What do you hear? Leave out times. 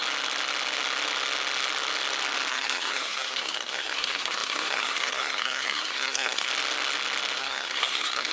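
Boeing-Stearman Model 75 biplane's radial engine running in flight under heavy wind rush over the wing-mounted microphone.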